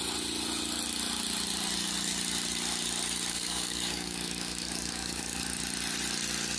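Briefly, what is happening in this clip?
Small engine of a surface slab vibrator running steadily with an even, pulsing throb, vibrating fresh concrete to drive out voids.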